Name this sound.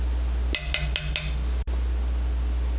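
makeup brush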